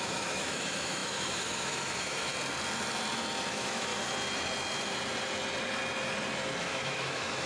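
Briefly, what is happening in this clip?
H0-scale model train running steadily past: the model SBB Re 4/4 II locomotive's electric motor whirring and the box wagons' wheels rolling over the rails, a constant mechanical hum.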